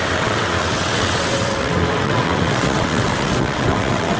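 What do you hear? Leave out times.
JR Kyushu 815 series electric train pulling out, heard through the steady noise of storm wind and rain.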